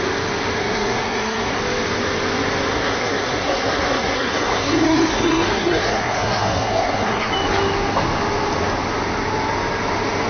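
Interior running noise of a Perth electric suburban train: a steady rush, with a motor whine that climbs steadily in pitch over several seconds as the train gathers speed.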